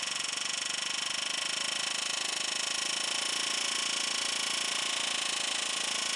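Pneumatic air hammer chattering steadily and rapidly, its blunt bit held against a small Briggs and Stratton engine's steel crankshaft beside the pulley hub. The trigger is only barely pulled, tapping to break up the rust around a seized pulley set screw.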